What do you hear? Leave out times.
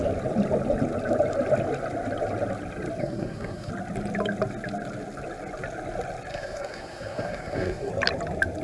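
Muffled underwater sound from a camera held under the sea: a steady water rush with gurgling bubbles. A few sharp knocks stand out.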